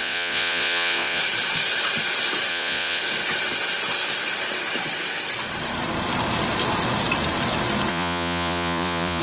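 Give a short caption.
Onions and tomatoes sizzling in oil in a stainless steel pot while being stirred with a spatula.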